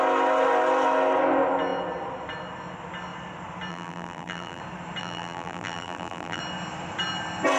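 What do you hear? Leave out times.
Freight locomotive's multi-chime air horn on a BNSF ET44C4 sounding the grade-crossing signal, long, long, short, long, each blast a steady chord. Between the blasts and after the last one the locomotives and freight cars roll past, their wheels clattering on the rail joints.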